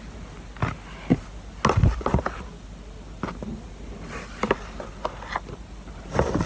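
Scattered light clicks and knocks of handling, with the loudest cluster about one and a half seconds in and another sharp knock near the end. These come from the plastic spoon and doll being worked during feeding and a fleece sleeve brushing the phone.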